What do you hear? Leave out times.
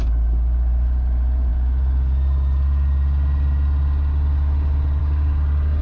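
Car engine heard from inside the cabin while driving on a dirt road.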